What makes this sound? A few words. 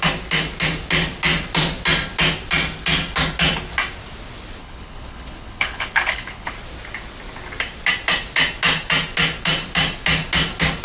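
hammer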